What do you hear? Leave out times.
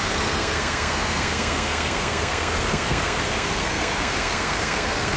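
Water cascading down a tiered rock waterfall into a pond: a steady splashing.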